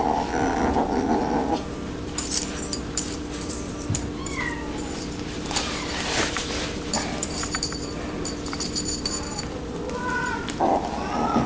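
Kittens scuffling over a feather wand toy on a tiled floor: scattered clicks and jingly rattling of the toy and paws through the middle, with a few short mews near the middle and the end.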